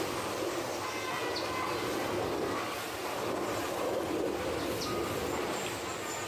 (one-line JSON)
{"title": "Parque De La Sal, Zipaquirá, Cundinamarca, Colombia - Mine of the Salt Cathedral of Zipaquirá - Outside", "date": "2021-05-22 13:00:00", "description": "In this audio you will hear the outside of the mine of the Salt Cathedral of Zipaquirá. This point is the tourist area and meeting point of all visitors, where you can carry out various activities, on site you can hear the wind breeze widing the trees and singing various species of birds, people carrying out activities and in the background the practice of an orchestra indigenous to the country.", "latitude": "5.02", "longitude": "-74.01", "altitude": "2671", "timezone": "America/Bogota"}